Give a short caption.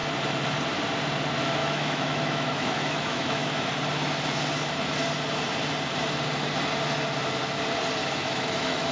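Automatic abrasive belt flat grinding machine running: a loud, steady mechanical drone of motors and moving abrasive belts, with a constant low hum and a few steady whining tones.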